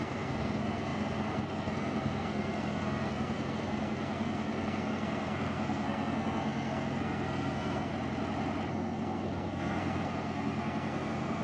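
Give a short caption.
Diesel train engine running steadily, a low even drone that neither rises nor falls.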